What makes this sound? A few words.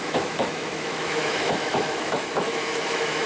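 electric train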